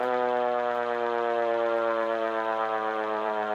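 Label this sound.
siren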